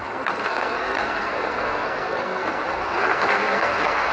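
Steady rushing hiss of an inline hockey rink in play, broken by sharp clacks of hockey sticks striking the puck, about half a second in, again half a second later and near the end.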